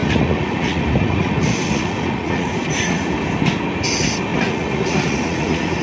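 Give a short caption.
Indian Railways express train's LHB passenger coaches rolling slowly past as it pulls into a station: a steady rumble of wheels on rail.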